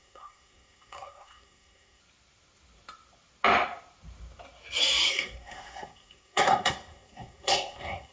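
Milk poured quietly from a glass measuring cup into a bowl, then a sharp knock about three and a half seconds in as the cup is set down on the counter. A short rubbing noise and a few knocks and clinks of cans and utensils follow near the end.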